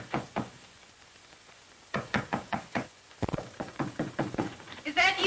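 Knocking on a door in three quick runs of raps with short pauses between, then a voice calling out near the end.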